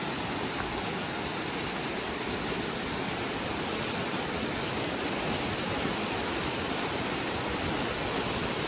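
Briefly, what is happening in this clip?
Animas River whitewater rushing below a wooden footbridge: a steady, loud roar of fast-flowing water.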